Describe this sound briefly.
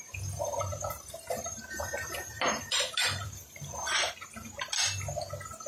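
Chicken and vegetable curry in a thin gravy simmering in a pan.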